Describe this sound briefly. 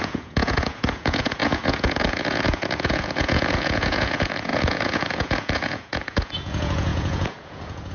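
Fireworks.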